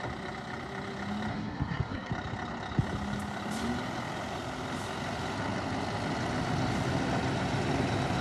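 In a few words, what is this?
truck engine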